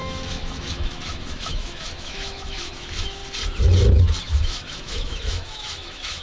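A stone muller grinding dried red chillies on a flat stone slab (sil-batta): rough stone rubbing on stone in quick back-and-forth strokes, heaviest about three and a half seconds in.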